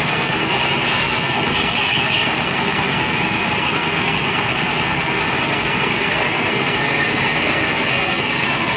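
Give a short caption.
Heavy tow truck's diesel engine idling steadily.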